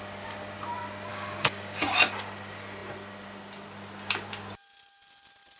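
Clicks and knocks of a plastic one-handed bar clamp being set and squeezed onto a wooden disc over sandpaper, the loudest cluster about two seconds in, over a steady low hum. After a cut, near the end, a utility knife begins scratching through the sandpaper.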